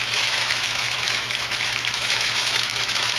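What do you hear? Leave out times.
Parchment paper crinkling and rustling as it is folded and crimped around a meatloaf to seal the parcel.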